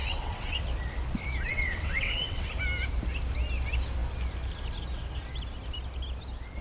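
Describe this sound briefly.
Outdoor birdsong.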